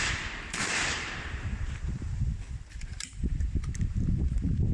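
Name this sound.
shotgun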